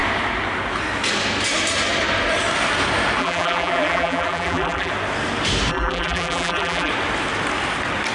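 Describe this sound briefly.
Ice hockey play echoing in an indoor rink: a steady noisy wash of skates and hall ambience, with a few sharp knocks of sticks, puck and boards.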